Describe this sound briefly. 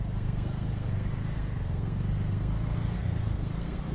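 Motorcycle engine running at low speed over a rough dirt track, with road and tyre noise.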